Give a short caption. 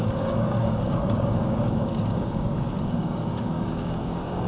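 Mercedes-AMG C63's V8 engine heard from inside the cabin at speed on a race track, running steadily through a corner.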